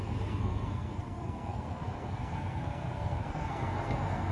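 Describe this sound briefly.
Diesel engine of a large coach bus running at low revs as the bus drives slowly past; a steady low engine note.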